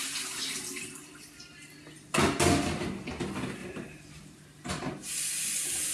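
Kitchen tap running water at the sink to fill an electric kettle with cold water, with a loud clunk about two seconds in and a shorter knock a couple of seconds later, then a steady stream of running water.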